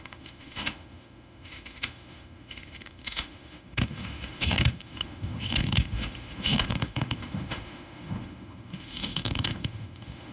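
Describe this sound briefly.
Knife blade paring green sugar maple: a hook knife scooping shavings from a spoon bowl, in short scraping cuts.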